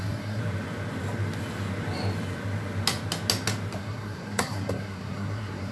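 Metal ladle stirring boiling rice in an aluminium pot, clinking sharply against the pot several times a little past halfway and twice more near the end as the lid goes on. A steady low hum runs underneath.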